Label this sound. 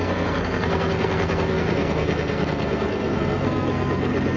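truck engine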